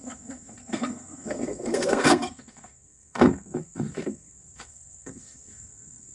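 Steady high-pitched insect chorus, with a series of sharp knocks and a louder stretch of scraping and rustling handling sounds, the strongest knock about three and a half seconds in.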